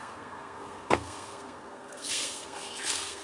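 Upholstered bench cushions being pulled off and moved by hand: a small click, then a soft thump about a second in, followed by two brief swishes of fabric.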